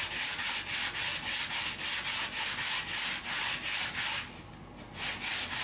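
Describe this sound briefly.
Hand sanding of a laminated RC-plane aileron's bottom edge: quick back-and-forth rasping strokes, paused briefly a few times. The sanding shapes a roughly 45 degree bevel so the aileron can deflect fully down.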